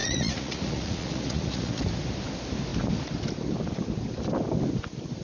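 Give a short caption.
Wind buffeting the microphone, a low uneven rumble that swells in gusts.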